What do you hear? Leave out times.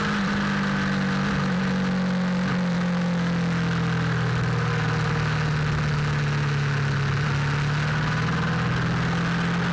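Motorcycle engine running steadily under way, its pitch rising and falling gently with the throttle, under a constant rush of wind noise.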